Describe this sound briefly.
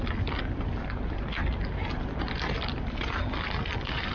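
Footsteps of someone walking on a cleared, slushy winter sidewalk: a run of short gritty clicks at walking pace, over a low steady rumble.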